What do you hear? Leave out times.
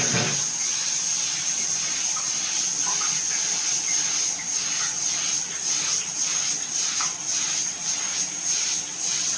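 Steam jetting from the open vent of an aluminium pressure cooker with a steady hiss.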